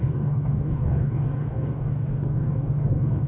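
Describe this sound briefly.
1979 Ford Mustang Pace Car's engine running under way, heard from inside the cabin with road noise.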